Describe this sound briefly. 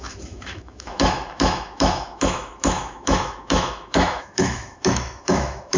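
Caulking a log wall: fibre rustling and being pushed into the cracks between the logs.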